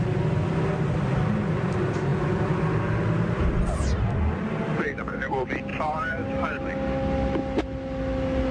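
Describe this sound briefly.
Onboard audio from a 2007 IndyCar (Honda V8) running steadily.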